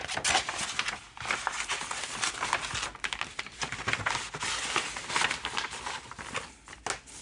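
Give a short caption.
Crinkling and rustling of a clear plastic bag as a cross-stitch kit's paper chart is handled and slid into it, a dense run of small crackles with a few louder bursts.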